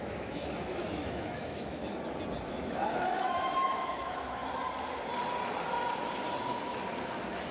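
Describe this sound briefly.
Indistinct chatter of many voices echoing in a large indoor sports hall, with occasional light clicks of table tennis balls.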